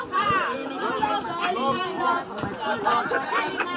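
A group of people talking at once: several voices chattering and overlapping, with no single speaker clear.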